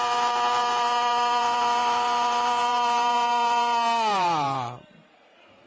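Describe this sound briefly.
A football commentator's long, loud goal shout on one held note.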